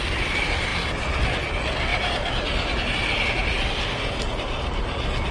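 Axial SCX10 II RC crawler's stock brushed motor and geared drivetrain whining as the truck crawls over trail obstacles, the whine swelling and fading with the throttle.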